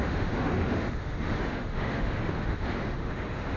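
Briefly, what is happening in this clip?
Yamaha XT250 trail bike's single-cylinder four-stroke engine running as it rides along a road, mixed with wind noise on the microphone.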